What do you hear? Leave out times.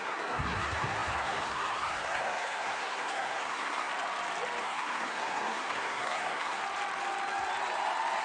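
Television studio audience applauding steadily for a long stretch, with shouts and voices over the clapping.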